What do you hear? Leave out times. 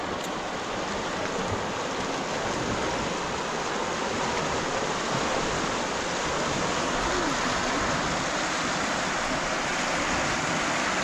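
Steady rush of running or lapping water.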